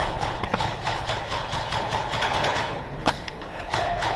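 Airsoft electric gun firing on full auto: a rapid run of clicks over a steady motor whine for about three seconds. A few separate sharp cracks follow near the end.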